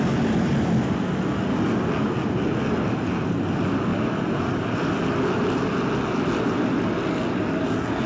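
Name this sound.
stock car engine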